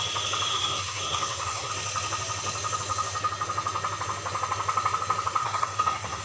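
A machine running steadily with a fast, even pulse.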